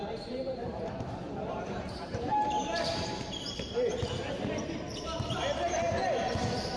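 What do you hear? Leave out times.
A basketball being dribbled and bouncing on a hard indoor court, with players' voices and calls echoing in a large hall.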